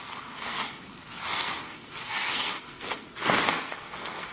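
A tarp rustling in a run of swishes as it is pulled from its bag and shaken open, the loudest and fullest swish about three and a half seconds in as it is swung out.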